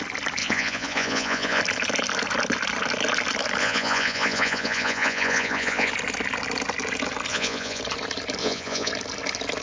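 Water running steadily down a small homemade cement garden waterfall, splashing into its foamy basins, kept flowing by an aquarium pump.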